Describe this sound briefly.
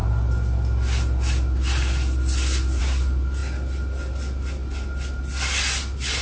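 Brush strokes spreading water-based polyurethane over a deeply grooved barnwood sign: a run of short, irregular rubbing swishes.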